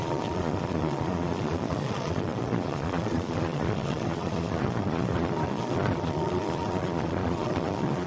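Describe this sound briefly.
Steady wind and running noise of a fast-moving train, heard from alongside the train.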